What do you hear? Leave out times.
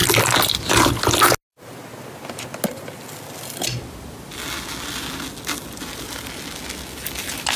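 Hands squeezing and kneading soft slime, with dense squishy, crackling popping sounds.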